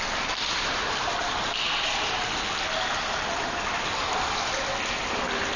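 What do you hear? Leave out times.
Water drops falling into pooled water in a cave: a dense, steady patter of drips over a hiss of water, with a few louder single plinks.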